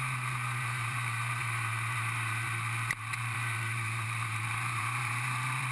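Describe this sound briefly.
Formula Vee race car's 1200 cc air-cooled Volkswagen flat-four engine, heard from the cockpit, pulling hard at racing speed.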